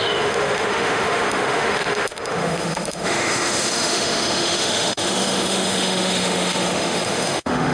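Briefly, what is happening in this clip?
Steady outdoor background noise with a faint low hum, broken off abruptly by several edit cuts.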